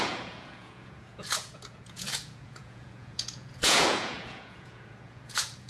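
Remington 870 12-gauge pump-action shotgun fired twice, about four seconds apart, each blast ringing off for about a second. After each shot the pump is racked back and forward with two quick metallic clacks, chambering the next shell.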